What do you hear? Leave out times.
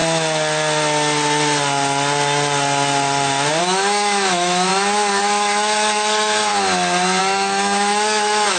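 Two-stroke gas chainsaw cutting into a large rotten walnut log, the engine's pitch sagging and recovering as the chain bites into the wood.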